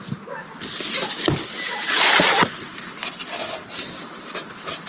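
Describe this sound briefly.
Cardboard packaging being handled and opened on a table: irregular rustles and scrapes of box parts sliding against each other, mixed with many sharp clicks and taps as items are picked up and set down.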